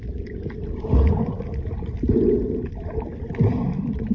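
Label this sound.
underwater water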